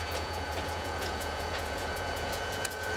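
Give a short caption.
A pair of diesel locomotives, an NYSW unit and a CSX unit, rolling slowly past with a low engine rumble and the clicking of wheels over rail joints.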